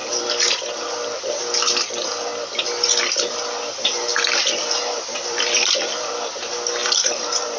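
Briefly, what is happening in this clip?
Electrolux LT12B top-loading washing machine agitating a full load of laundry in water on the high water level.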